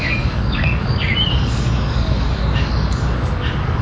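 Outdoor ambience with a few short bird chirps in the first second and a half, over a steady low background hum.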